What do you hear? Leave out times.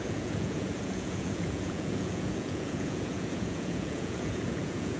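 Steady rushing of a small rocky river, water pouring over a little waterfall and running over the stones.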